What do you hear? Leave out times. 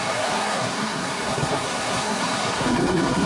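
Claas Jaguar 970 forage harvester chopping maize, with a tractor running alongside: a steady machine drone with a hum over a rushing noise.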